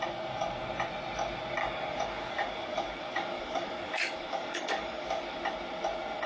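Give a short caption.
Sound unit of a Tamiya 1/14 Mercedes-Benz RC truck (MFC-03 multi-function control) playing through its small speaker.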